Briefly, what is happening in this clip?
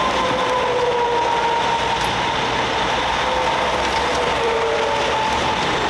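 Heavy truck engines running steadily.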